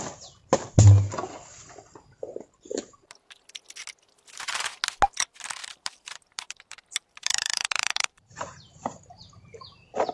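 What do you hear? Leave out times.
Firewood being gathered in dense brush: dry sticks and branches cracking, snapping and knocking, with leaves and grass rustling between them.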